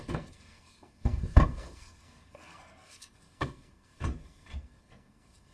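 A driveshaft being handled under a car: several separate knocks and scrapes, the loudest about one and a half seconds in.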